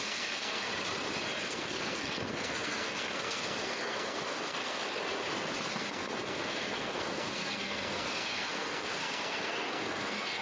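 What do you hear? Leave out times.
A CSX double-stack intermodal freight train led by a GE AC6000CW locomotive.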